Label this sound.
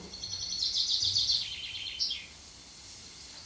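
bird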